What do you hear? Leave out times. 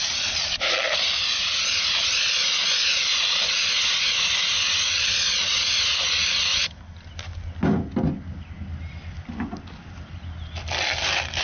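Aerosol cleaner spraying onto lead air-rifle slugs in a plastic bowl in one long steady hiss.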